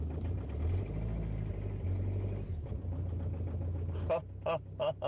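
2006 Peugeot Partner van's engine running just after it started, having been a crank/no-start until its BSI fault codes were cleared; its note wavers a little. A few short vocal bursts come near the end.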